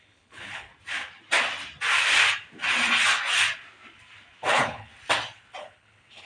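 Hand trowel scraping wet cement plaster across a wall in a run of about eight strokes, most of them short, with two longer sweeps near the middle.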